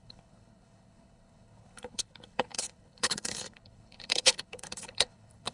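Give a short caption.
Handling noise at a workbench: an irregular series of light clicks, rattles and knocks as tools and wooden parts are picked up and set down.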